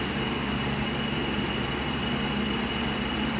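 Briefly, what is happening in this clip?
Hot oil sizzling steadily in a frying pan as an egg fries crisp, over a steady low mechanical hum with a thin high whine.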